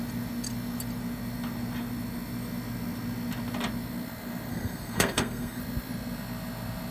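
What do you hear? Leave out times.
Outdoor air-conditioner condensing unit running with a steady electrical hum, and a few sharp metallic clicks as a spanner works on the unit's service valve.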